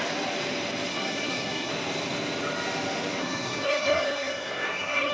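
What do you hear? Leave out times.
CF-MASTERT2-16 five-axis CNC router's spindle and cutter milling a curved wooden part.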